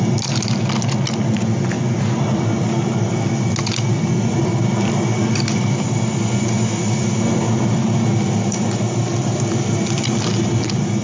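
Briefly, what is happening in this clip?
Toy subway trains rolling along a wooden train track: a steady rumble with scattered sharp clicks.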